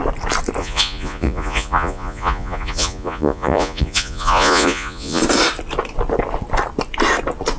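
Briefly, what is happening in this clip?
Close-up mouth sounds of a person biting and chewing hand-held boiled lamb ribs: a constant run of wet chewing clicks.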